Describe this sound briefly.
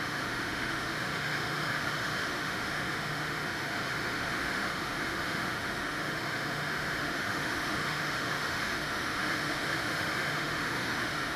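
Pressure washer engine running steadily under the hiss of high-pressure water from a surface cleaner on concrete.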